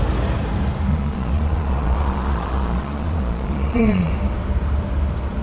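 Steady low rumble of a moving car heard from inside the cabin. About four seconds in, a person makes a short vocal sound that falls in pitch.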